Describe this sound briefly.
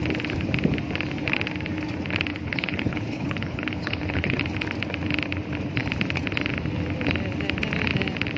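Riding noise from a bicycle on asphalt: wind on the microphone and tyre rumble, with a rapid, uneven rattle of clicks and a steady low hum underneath.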